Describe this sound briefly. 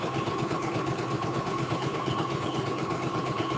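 CNY E900 embroidery machine stitching a design in its hoop: a rapid, even needle clatter over a steady motor whine.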